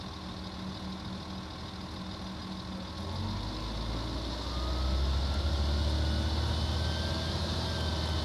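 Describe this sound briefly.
Volvo Olympian double-decker bus with a Volvo D10A-245 six-cylinder diesel, running slowly and near idle.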